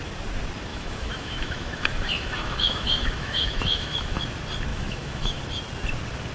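Low, steady rumble of wind on the microphone, with a bird chirping a quick run of short, high notes through the middle.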